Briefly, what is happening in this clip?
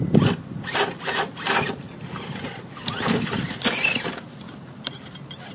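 Electric 1/10 scale RC rock crawler, with a 35-turn Holmes Hobbies TorqueMaster brushed motor and hardened transmission gears, whining as it crawls over rocks, with many sharp clicks and scrapes from the tires and chassis on the stone.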